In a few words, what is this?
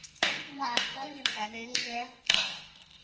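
knock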